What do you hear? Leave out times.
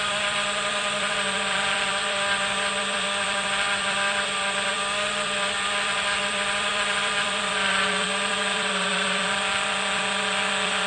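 Steady electric motor and propeller whine of a radio-controlled FPV aircraft, heard from its onboard camera.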